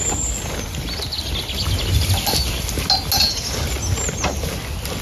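Zwartbles sheep pulling and munching hay at a round-bale ring feeder: faint rustling with a few short knocks and clicks, the sharpest a little over three seconds in, over a low rumble.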